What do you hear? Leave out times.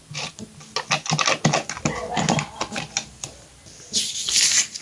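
Plastic LEGO pieces clicking and rattling under the fingers as they are pressed onto the model, in an irregular run of small clicks and taps.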